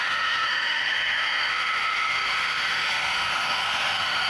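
HO scale model train running along the layout: a steady whirring hiss with a thin, even high hum.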